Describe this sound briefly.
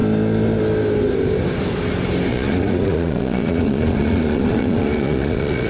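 ATV engine running under way, its pitch sweeping up and down several times as the engine speed changes, over a steady rush of noise.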